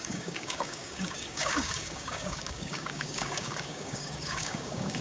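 Shallow muddy water and mud sloshing and squelching in small, irregular splashes and clicks as hands grope through a flooded rice paddy.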